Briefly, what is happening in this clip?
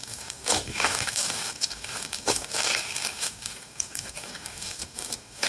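Hands squeezing and stretching slime, giving irregular sticky clicks and pops.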